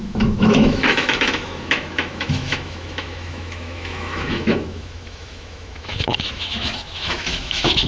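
Pickup truck toolbox lid shut with a loud thud, followed by a second knock and a run of metallic clicks and rattles. About six seconds in there is a sharp click and more rattling as the lid is worked open again.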